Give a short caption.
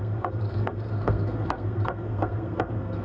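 Kitchen knife chopping garlic cloves on a cutting board.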